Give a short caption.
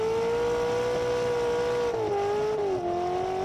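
Full-size demolition derby car's engine, running through open exhaust pipes that stand straight up through the hood, heard close up. It revs hard over and over.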